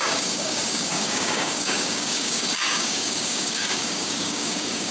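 Steaks frying in pans on a commercial gas range, a steady sizzling hiss, with a few sharp clinks and clatters of tongs and pans, the loudest about two and a half seconds in.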